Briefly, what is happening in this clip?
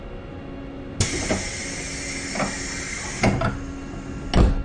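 Inside a JR 651-series electric train.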